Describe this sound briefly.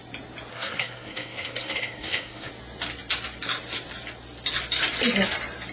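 Irregular light clicks and clinks of utensils being handled.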